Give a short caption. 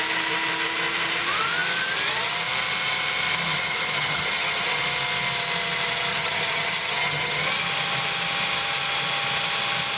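Makita cordless drill boring holes into walnut.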